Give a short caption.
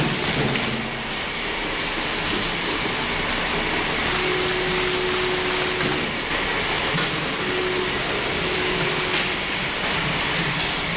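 Packaging-line machinery running: a tub conveyor and a labelling machine making a steady, loud whirring noise with a constant thin high whine.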